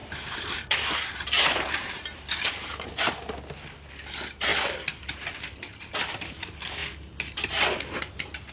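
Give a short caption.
Metal hand tools scraping and clinking against gravel and concrete during construction work, in quick, irregular strokes.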